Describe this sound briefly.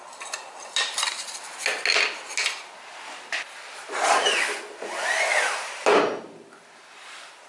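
Thin wooden strips clacking together and being laid down on a sliding table saw's aluminium table, a run of sharp clicks and knocks.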